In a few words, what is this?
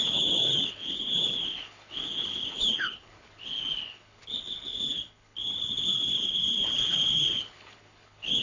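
whistle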